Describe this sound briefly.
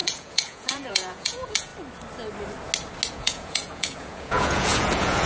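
A hammer driving a tent stake into the ground.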